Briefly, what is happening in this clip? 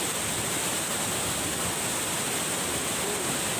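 A tall waterfall pouring onto rocks close by: a steady, even rush of falling water.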